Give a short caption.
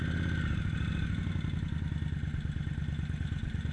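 Indian Scout V-twin engine running at low speed while the motorcycle creeps into a parking space.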